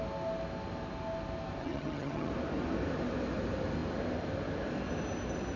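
Steady rumbling background noise of a large railway station train shed with high-speed trains at the platforms. In the first second or two a few short tones step up in pitch.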